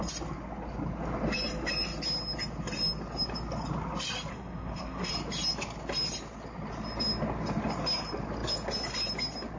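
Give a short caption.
Case 650K crawler dozer's diesel engine running as the machine travels, its steel tracks clanking over the sprocket and rollers.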